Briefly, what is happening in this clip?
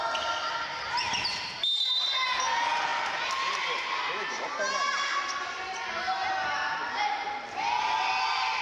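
Children shouting and calling out during a dodgeball game.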